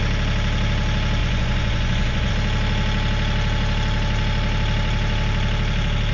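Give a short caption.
Kioti 3510 compact tractor's diesel engine idling steadily.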